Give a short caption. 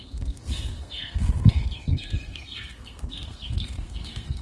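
Songbirds calling in the surrounding bush.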